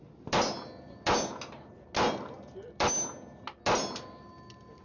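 Five shots from a Kimber Rapide .45 ACP 1911 pistol, fired evenly a little under a second apart. Several are followed by a short ringing tone from steel targets being hit, the last ring lingering.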